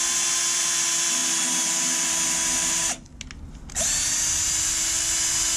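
Small cordless drill spinning a thin wire brush inside a threaded bolt hole in the cast-iron block of a Jeep 4.0 inline-six, cleaning the threads. The motor runs at a steady whine, stops about two and a half seconds in, then starts again nearly a second later and spins back up to speed.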